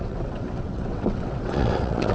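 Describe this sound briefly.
Phone call to 911 connecting over a speakerphone: a faint steady ringing tone.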